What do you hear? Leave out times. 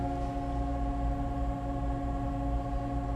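Steady hum of an idling CNC vertical milling machine, several steady tones over a low rumble.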